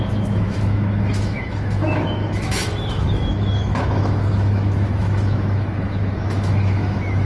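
Outdoor ambience: a steady low hum of distant traffic with birds chirping, and two sharp clicks about two and a half and three and a half seconds in.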